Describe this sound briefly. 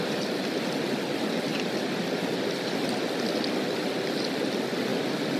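Steady rushing of flowing water, even in level, with a few faint high ticks scattered through it.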